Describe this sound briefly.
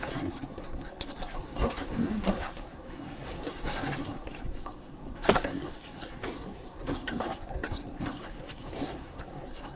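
Water sloshing against a small boat's hull, mixed with the irregular mechanical clicking of a spinning reel being wound while a fish pulls on a bent rod.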